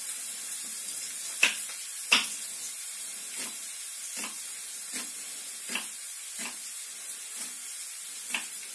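Garlic frying in olive oil in a pan, a steady high sizzle, with a knife cutting an onion on a wooden board in sharp taps about every three-quarters of a second.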